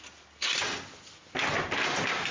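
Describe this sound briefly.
An old garage door's metal latch rattled and worked by hand.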